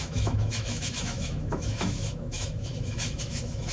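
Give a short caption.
A brush scrubbing furniture wax into a painted wooden drawer opening: quick, irregular scratchy strokes on wood.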